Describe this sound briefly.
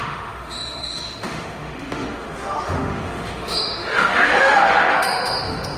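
A basketball being dribbled on a gym floor, with repeated bounces, amid voices from players and spectators echoing in a large hall.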